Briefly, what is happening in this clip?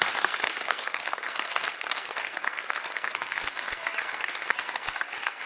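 Theatre audience applauding.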